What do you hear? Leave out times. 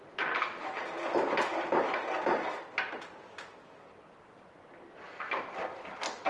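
Auger bit in a hand brace boring into wood: scraping, crackling cuts as the brace is cranked, in three spells with short pauses between them.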